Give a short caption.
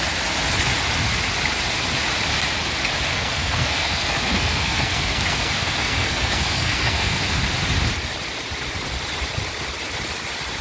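Heavy hail mixed with rain pelting down, a dense steady hiss with a deep rumble underneath.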